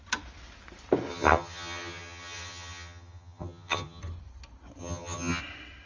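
Tightening a wood bangle blank in a four-jaw lathe chuck: the chuck key turns the chuck's gearing with a string of clicks and knocks, the loudest just over a second in, along with hands rubbing on the wood. Later come more clicks as a metal gauge is set against the blank.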